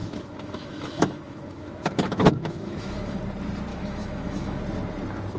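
Car moving slowly, heard from inside the cabin: a few sharp knocks in the first half, the loudest about two seconds in, then a steady low engine and road rumble.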